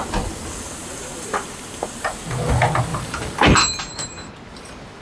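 A glass-panelled door being opened and shut, with small clicks and rattles and then one loud knock as it closes about three and a half seconds in. The room noise behind it drops after the door shuts.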